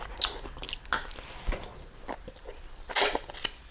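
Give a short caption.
Close-miked eating of instant ramen noodles: wet chewing and many small mouth clicks.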